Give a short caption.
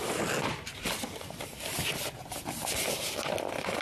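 Paper rustling and crinkling as a textbook page is turned and the open book is pressed flat by hand, with a few sharp crackles.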